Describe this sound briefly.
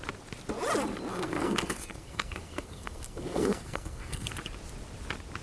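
Zipper of a padded camera shoulder bag being pulled open in three strokes.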